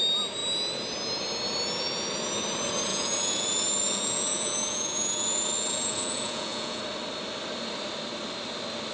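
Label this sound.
model jet turbine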